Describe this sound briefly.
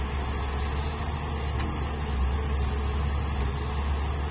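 Large diesel engine of a Hitachi Zaxis 470H excavator running steadily with a deep low hum while the machine digs.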